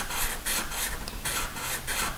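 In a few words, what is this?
marker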